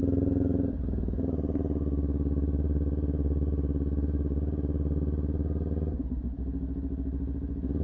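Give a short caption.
Kawasaki Ninja 400's parallel-twin engine running as the bike pulls away and rides at low speed.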